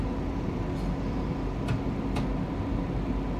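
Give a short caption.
Alstom Citadis Dualis tram-train running at a steady pace between stops: continuous rumble of wheels on rail with a steady hum, broken by a few sharp clicks.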